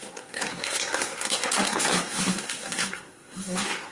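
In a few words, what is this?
plastic bag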